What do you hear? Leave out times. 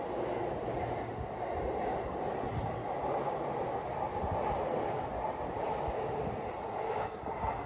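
A JR East E233 series electric train pulling away from the platform. Its electric traction motors give a whine that rises slowly in pitch as the train speeds up, over a steady rumble of wheels on rails.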